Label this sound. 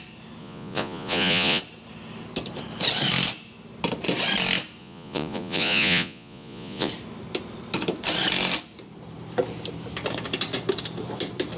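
impact driver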